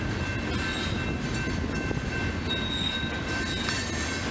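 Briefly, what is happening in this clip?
Loaded rock hopper cars of a freight train rolling past, a steady rumble of wheels on rail. Over it runs a continuous thin, high wheel squeal.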